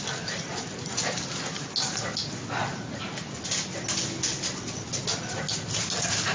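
Small dogs scuffling on a concrete floor: faint, scattered clicks and scrapes of claws, with a few brief, quiet whines.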